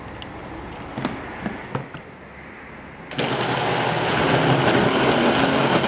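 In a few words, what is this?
blender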